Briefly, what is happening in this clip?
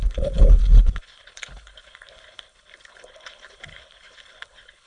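Underwater sound picked up by a camera housing on a speargun.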